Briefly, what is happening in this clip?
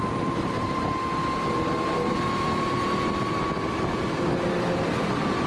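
Race kart engine running at speed around a track, heard onboard over a constant rush of noise.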